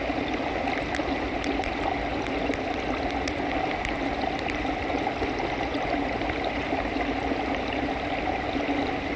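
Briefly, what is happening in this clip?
Underwater hydrophone recording of an edible urchin (Echinus esculentus) grazing on a mussel.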